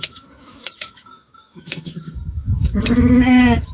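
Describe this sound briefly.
A sheep bleating during hand shearing.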